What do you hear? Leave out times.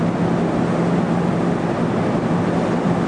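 Food-processing plant machinery running, with electric pump motors and process equipment keeping up a steady hum over a constant loud roar.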